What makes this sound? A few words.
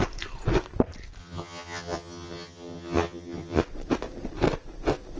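ice chewing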